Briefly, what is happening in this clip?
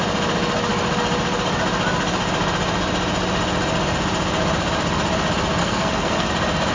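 Bosch WAT28370GB washing machine in its first intermediate spin, the drum spinning steadily to pull water from the load between wash and rinse. The motor and drum give a steady, even hum with a faint high whine over it.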